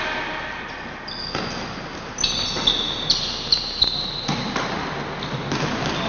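Basketball sneakers squeaking on a hardwood gym floor as players cut and shuffle, with a basketball bouncing a few sharp times about two and a half to three and a half seconds in.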